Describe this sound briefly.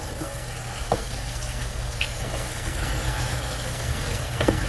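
Tap water running steadily over a steady low hum, with several sharp knocks on the work surface spread through, during fish cleaning.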